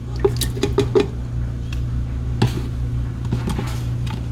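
Light taps and knocks as eggs are cracked against a stainless steel mixing bowl and dropped in, the sharpest knock about two and a half seconds in, over a low steady hum.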